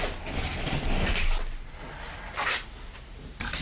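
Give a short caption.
Packing foam being pulled and lifted out of a cardboard box, with plastic wrapping crinkling as the wrapped statue pieces are handled. The rustles and scrapes come irregularly.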